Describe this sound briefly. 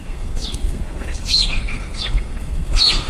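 Small birds chirping.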